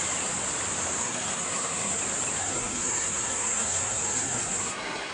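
Steady outdoor ambient noise by a calm city river, an even rushing hiss with no single clear source. A high, steady buzz sits over it and cuts off about four and a half seconds in.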